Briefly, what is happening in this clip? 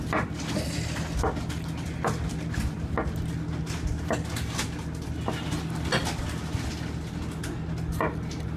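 Kitchen knife slicing boiled red-cap boletus mushrooms on a wooden cutting board.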